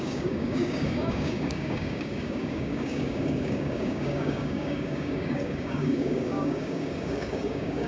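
Bernese Oberland Bahn train running along the track, heard from inside the carriage: a steady rumble of wheels and running gear, with one sharp click about one and a half seconds in.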